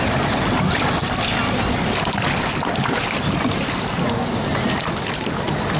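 Wooden rowboat being rowed: a steady wash of water and wind noise, with scattered short knocks from the wooden oars working against the boat.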